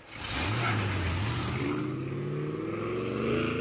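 Ford 7.3 L Godzilla gasoline V8, swapped into a Mustang with a 5-speed manual, pulling away under throttle. The engine comes in about half a second in and its note climbs steadily as the car accelerates.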